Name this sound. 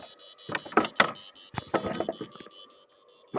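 fish shocker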